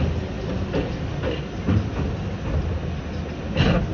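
R68 subway car running at speed. The wheels give a steady low rumble and clack sharply over rail joints several times, with the loudest two clacks near the end.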